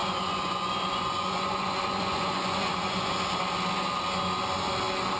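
DJI Phantom quadcopter's motors and propellers running steadily in flight, a constant buzzing whir with a slight waver in pitch, heard close up from the camera on the drone.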